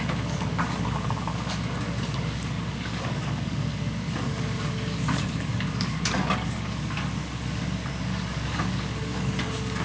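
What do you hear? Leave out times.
Two excavators, a Hitachi EX200-5LC and a long-reach Sumitomo SH120, digging together. Their diesel engines run steadily under load.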